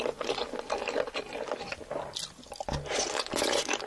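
Close-miked eating of chili-sauced chicken feet: irregular wet chewing, smacking and crunchy clicks as the skin and cartilage are bitten and chewed, with a denser run of crunching a little past three seconds in.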